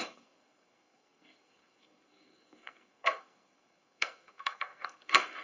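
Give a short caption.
Steel hex key clicking and scraping in a socket-head screw on a metal motor-mount bracket as the screw is turned: scattered sharp clicks.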